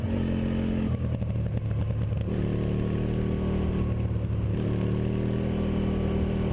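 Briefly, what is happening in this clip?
Aprilia Tuono Factory motorcycle engine running hard, its pitch rising again and again under acceleration and dropping back between pulls. A steady rush of wind and road noise runs underneath.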